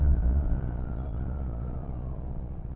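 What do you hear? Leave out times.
Motorcycle riding under a heavy low rumble of wind, its engine note sliding down and the whole sound dying away steadily as the bike slows down.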